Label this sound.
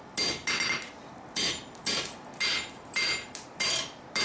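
hammer on anvil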